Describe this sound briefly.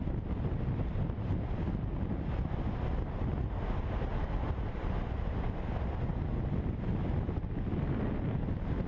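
Wind buffeting the microphone of a handlebar-mounted action camera on a bicycle coasting fast downhill: a steady, loud, low rumble.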